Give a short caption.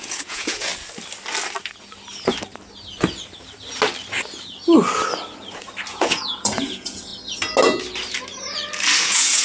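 Chickens clucking, with the rustle of woven plastic feed sacks and grain being scooped into a plastic bucket in repeated bursts, among scattered knocks and clicks.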